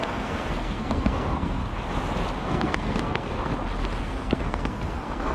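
Plastic carrier bag rustling and crinkling as it is shaken out to pour nuts onto the grass, with wind on the microphone.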